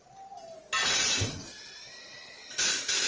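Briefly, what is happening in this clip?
Kitchenware clattering and clinking.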